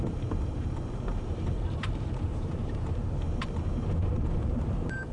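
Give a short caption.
Car running with a low engine and road rumble.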